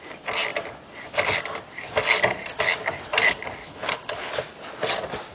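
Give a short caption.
Hand ratchet wrench clicking in short, irregular runs of strokes as a bolt is turned.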